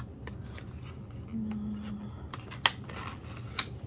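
Album packaging being torn open and photocards handled: scattered rustles, crinkles and clicks, with one sharp snap near three seconds.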